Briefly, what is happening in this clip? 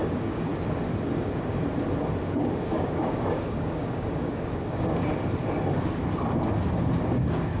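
Electric train running at speed, heard from inside the driver's cab: a steady running rumble with irregular wheel knocks as it crosses points and rail joints.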